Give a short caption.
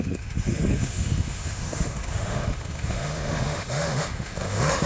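Off-road motorcycle engine coming down a rocky gully.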